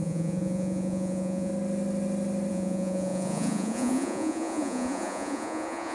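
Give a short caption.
Audi SQ5 Plus's 3.0 twin-turbo V6 diesel heard from behind at the tailpipes. The revs sink back.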